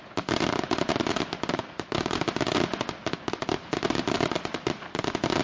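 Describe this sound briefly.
Fireworks barrage: a dense, rapid stream of bangs and crackling.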